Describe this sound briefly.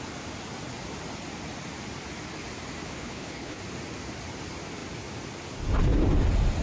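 Two-tiered waterfall pouring into its plunge pool: a steady, even rush of falling water.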